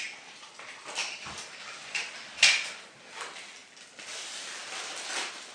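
Several light knocks, clicks and rustles of things being handled in a kitchen, spaced irregularly about a second apart, like drawers or doors being opened and closed.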